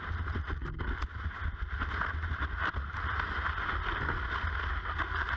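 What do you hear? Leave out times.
Classic cross-country skis sliding in groomed tracks, heard through a camera mounted on the ski: a steady loud hiss of ski on snow over a low rumble, with scattered knocks as the ski jolts in the track.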